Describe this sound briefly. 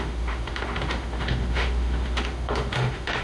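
Replacement laptop keyboard being pressed into place in a Lenovo G400's deck.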